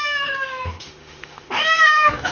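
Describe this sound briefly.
Domestic cat meowing in protest at being carried to a bath.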